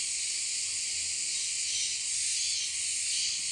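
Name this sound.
insects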